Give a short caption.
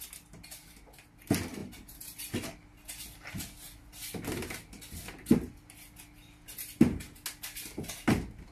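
Hammer blows knocking apart a painted wooden shelving cabinet.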